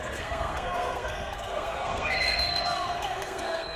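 Indoor basketball game: a ball bouncing on a hardwood gym floor, with indistinct voices of players and spectators echoing in the hall.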